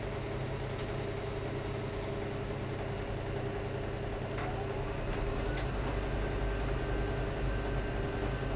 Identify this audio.
Sound effects > Objects / House appliances
Washing machine centrifuge 2
Our washing machine doing its water-extraction business on clothes being laundered.
washer, laundry